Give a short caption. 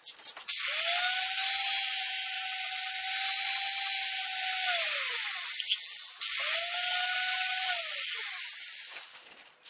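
Angle grinder cutting a slot into PVC pipe.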